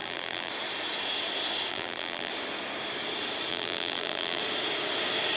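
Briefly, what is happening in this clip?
Airbus A350 taxiing, its Rolls-Royce Trent XWB turbofans running at low power with a steady jet hiss and whine.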